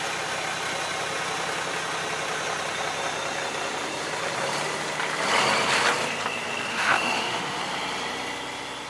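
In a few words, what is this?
engine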